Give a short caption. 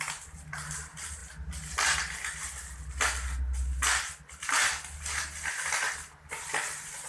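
Black plastic parcel wrapping crinkling and crackling in irregular bursts as it is handled and pulled open by hand.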